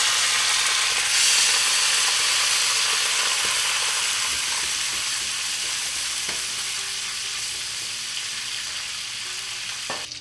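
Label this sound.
frying pan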